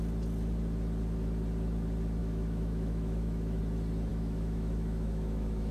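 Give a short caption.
Peugeot car's engine heard from inside the cabin, a steady hum held at even revs of about 1,500 to 2,250 rpm while the clutch is let up slowly to pull away in first gear.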